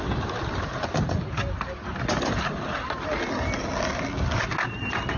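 Skateboard wheels rolling over concrete with a low rumble, broken by sharp clacks of the board: one about a second in, one about two seconds in, and two close together near the end.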